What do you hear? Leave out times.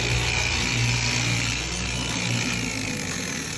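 Handheld electric power tool running steadily, with a low hum under an even, hissing whir.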